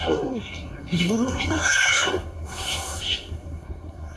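Cat yowling: a falling call at the start, then a longer drawn-out yowl that rises and falls and is the loudest sound, about two seconds in, followed by a short hiss. The sound of a tense, defensive cat.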